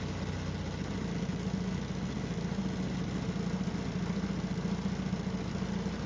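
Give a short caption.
Cold start of a McLane 20-inch reel mower's 3.5 hp Briggs & Stratton single-cylinder engine.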